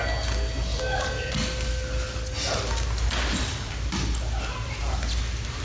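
Thuds of bare feet and bodies on foam grappling mats during a standing jiu-jitsu exchange. There are two sharp thumps, about one and three seconds in, the second the loudest, over voices echoing in a large hall.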